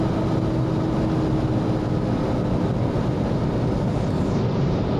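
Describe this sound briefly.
BMW E46 M3's S54 straight-six at a steady cruise at Autobahn speed, heard from inside the cabin together with wind and tyre noise: a constant, even drone that does not rise or fall.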